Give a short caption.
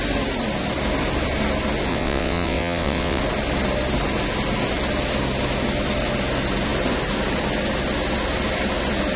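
Truck-mounted concrete pump and concrete mixer truck running together: a loud, steady noise of diesel engines and hydraulics with a constant hum, while fresh concrete is fed from the mixer's chute into the pump's hopper.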